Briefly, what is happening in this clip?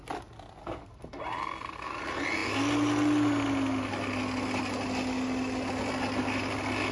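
Worx 40V cordless electric lawn mower: a few knocks as it is wheeled.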